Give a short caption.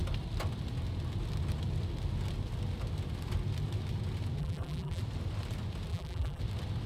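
Heard from inside the cabin, a car drives on a wet road in the rain: a steady low rumble of engine and tyres on wet asphalt, with rain on the glass and body.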